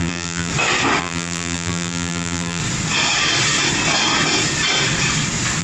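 Commercial kitchen cooking noise: a steady low hum from the gas range, with bursts of hissing and metal clatter about half a second in and again from about two and a half to four and a half seconds in.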